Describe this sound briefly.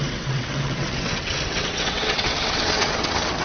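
LEGO train cars rolling on plastic track, a steady rattling clatter of small wheels with fine ticks.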